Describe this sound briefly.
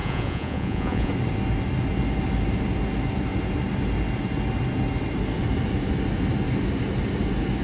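Steady airliner cabin ambience at the gate: a continuous ventilation hum with voices murmuring in the background.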